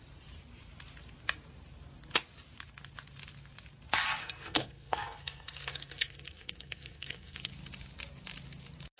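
Thick slime being cut with scissors and then squeezed and stretched, giving scattered crackling clicks and small pops.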